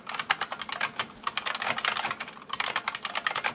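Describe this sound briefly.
IBM Model M buckling-spring keyboard being typed on quickly.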